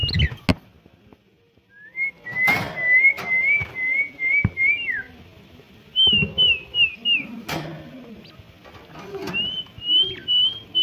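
Three runs of warbling whistles, each a fast wavering note held near one pitch for a second or more, the first ending in a downward slide. A few sharp clicks and soft low warbling sounds come between and beneath them.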